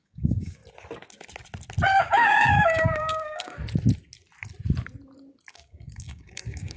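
A rooster crowing once, a crow of about a second and a half and the loudest sound, its long last note falling slightly. Around it, a monkey chews and handles food close by, with soft knocks and clicks.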